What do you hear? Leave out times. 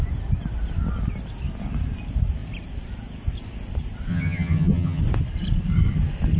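Outdoor field sound: irregular low thuds and rumble of footsteps and wind on a handheld phone's microphone. Behind them run a faint, steady high-pitched whine and a few faint bird chirps.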